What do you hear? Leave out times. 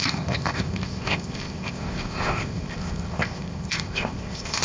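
Close-up eating sounds: soft chewing with scattered mouth clicks.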